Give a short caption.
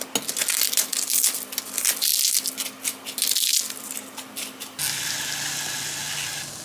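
Diced potatoes and sliced mushrooms sizzling loudly and steadily in a frying pan as they are stir-fried with a wooden spatula.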